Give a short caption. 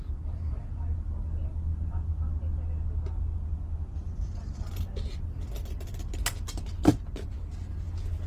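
Hands handling paper on a craft desk: paper sliding and rustling, with scattered sharp clicks and taps.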